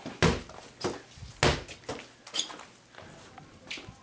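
Several dull thumps and knocks, about a second apart, the loudest and deepest about one and a half seconds in, from a small rubber play ball and a plastic toy bucket being handled.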